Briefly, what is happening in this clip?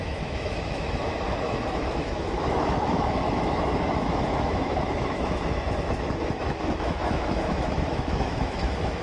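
Passenger train coaches running past at speed, their wheels rumbling and clattering over the rails.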